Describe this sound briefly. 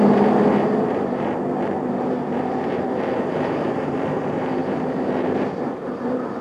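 Steam locomotive sounds.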